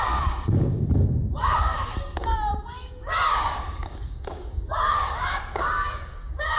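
A cheerleading squad shouting a chant in unison, one phrase about every second and a half, with low thuds of feet landing on the mat.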